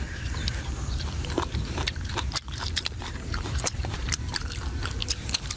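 Close-miked eating sounds: wet clicks and smacks of chewing and picking at grilled fish, several sharp little ticks a second, over a steady low rumble.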